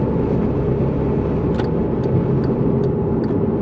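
Steady road and engine noise inside a moving car's cabin, with a low hum and a few faint clicks in the second half.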